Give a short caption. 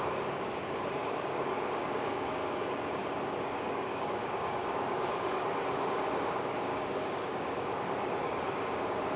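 Interior running noise of a MAN NL323F A22 single-deck diesel city bus travelling slowly: a steady engine and drivetrain hum mixed with road noise and cabin rattles.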